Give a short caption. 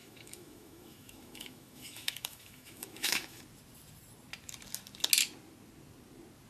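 Thin clear plastic wrapping crinkling as it is pulled off a small plastic model missile, with light clicks of the plastic parts being handled.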